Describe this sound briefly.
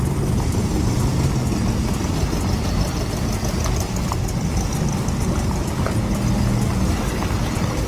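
Several trike engines running at low speed as the trikes pull away and ride past one after another: a steady, overlapping engine sound.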